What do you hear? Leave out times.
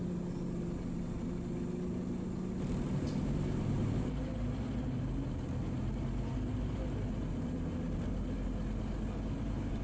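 Scania N230UD OmniCity double-decker bus heard from the lower deck while it drives: its five-cylinder diesel engine runs steadily, the note rising and falling with the driving.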